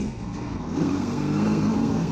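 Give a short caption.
A motor vehicle engine running, its revs rising and falling.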